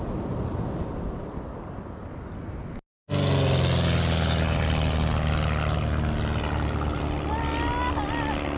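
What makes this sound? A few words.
airplane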